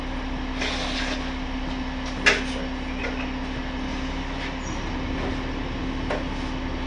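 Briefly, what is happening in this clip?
A few metal knocks and clunks.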